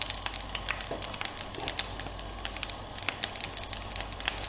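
Batter frying in hot rapeseed oil in a frying pan: a steady sizzle with many small scattered pops and spits.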